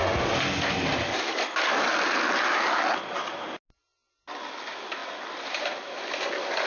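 Skateboard wheels rolling on concrete, a steady rough noise with scattered clicks. It is louder for about a second early on and cuts out for a moment about three and a half seconds in before rolling on.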